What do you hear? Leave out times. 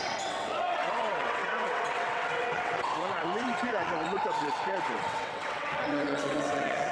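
Game sounds in a gym: a basketball dribbling and bouncing on the hardwood, with voices echoing in the hall.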